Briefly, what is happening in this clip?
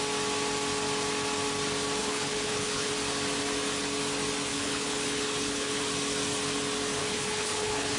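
Self-service car wash spray gun blasting a steady high-pressure jet of water, a continuous loud hiss, over the steady hum of the machine's pump.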